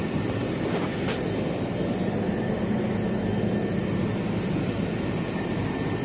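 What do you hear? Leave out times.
Skid-steer loader's diesel engine running steadily, a constant low drone and hum heard close to the open engine bay.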